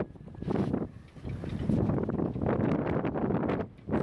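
Wind buffeting the microphone in uneven gusts, a loud low rumble that rises and falls.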